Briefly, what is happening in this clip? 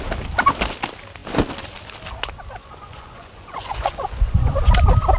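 A flock of asil gamefowl chickens clucking in short repeated notes.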